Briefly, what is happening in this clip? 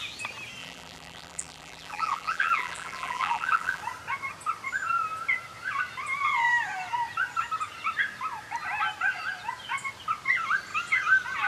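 Songbirds chirping and trilling, with a few sharp clicks and knocks.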